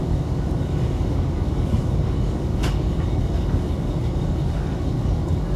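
Hiroshima Electric Railway 5100-series (Green Mover Max) low-floor tram setting off from a stop, heard from inside the car: a steady low rumble of motors and wheels on the rails, with a single sharp click about two and a half seconds in.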